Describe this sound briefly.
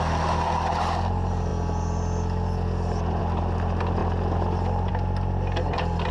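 Takeuchi TB014 mini excavator's diesel engine running steadily under hydraulic load, heard close up from on the machine. Several short scrapes come through as the steel bucket drags mud and gravel along the path.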